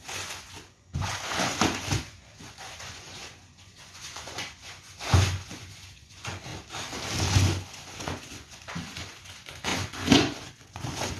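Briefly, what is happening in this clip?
Clear plastic stretch wrap around a cardboard box crinkling and tearing as it is cut open and pulled off by hand, in irregular rustling bursts.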